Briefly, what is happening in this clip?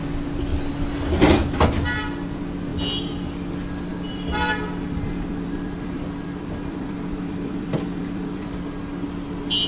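Street traffic with short vehicle horn toots and background voices over a steady low hum.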